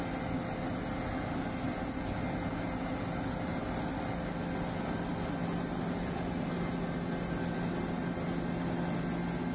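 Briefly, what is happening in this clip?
Fendt 5255 L combine harvester running close by while threshing alfalfa: a loud, steady drone of engine and threshing machinery with a constant hum and whine.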